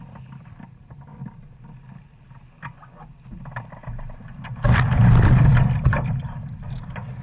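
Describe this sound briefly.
Wind buffeting a camera high on a sailing catamaran's mast, with water rushing past the hulls.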